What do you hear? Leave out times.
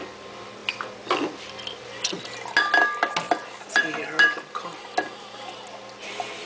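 Glassware and kitchen things clicking and knocking as a glass vodka bottle is handled and poured into a blender jar of orange juice.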